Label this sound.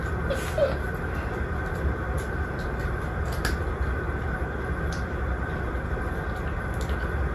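room tone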